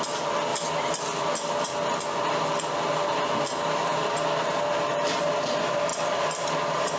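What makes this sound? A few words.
spatula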